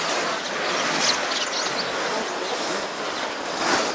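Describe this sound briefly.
City street noise.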